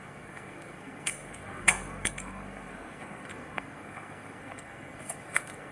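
A few light clicks and taps from gear being handled, the sharpest about one and a half seconds in, over a steady background hiss.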